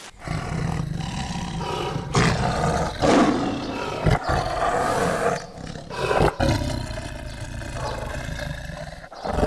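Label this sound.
animal roar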